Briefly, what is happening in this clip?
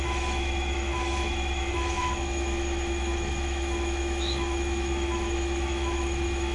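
Skyfire SVM-2 CNC vertical mill cutting an aluminium block under flood coolant: a steady spindle whine with a constant pitched tone over a low machine hum, and a faint regular pulsing throughout.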